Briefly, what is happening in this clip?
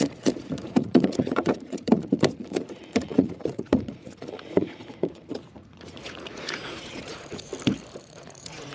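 Hooked bluefish splashing at the surface beside a kayak.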